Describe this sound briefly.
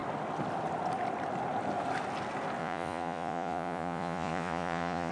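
Wind and choppy sea water washing, with a faint steady engine hum underneath.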